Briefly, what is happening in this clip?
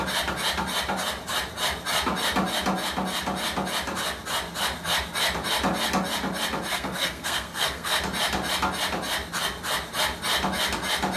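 A power hammer pounds a red-hot steel bar with rapid, evenly spaced blows.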